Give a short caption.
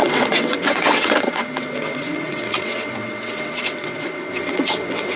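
Plastic wrapping rustling and crinkling as a chrome five-star office-chair base is handled and unwrapped.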